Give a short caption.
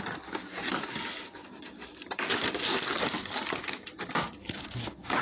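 Plastic and cardboard toy packaging crinkling and tearing in irregular bursts as a small die-cast airplane is worked out of it by hand.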